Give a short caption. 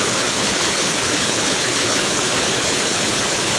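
Rushing water of a waterfall and rocky stream in a gorge: a steady, even rush that grows a little louder and brighter past the midpoint.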